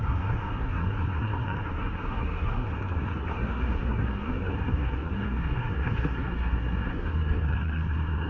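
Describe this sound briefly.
Engine of a tracked all-terrain vehicle running steadily under load as it pushes through broken ice and water.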